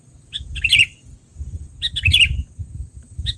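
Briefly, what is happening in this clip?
Sooty-headed bulbul (kutilang) calling.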